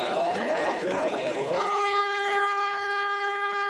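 Several voices shouting and cheering over one another, then, under two seconds in, a horn sounds one long steady note that holds to the end.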